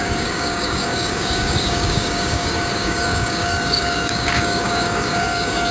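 Insects chirping in a fast, even rhythm in trackside grass over a steady high hum and a low rumble, with one sharp click about four seconds in.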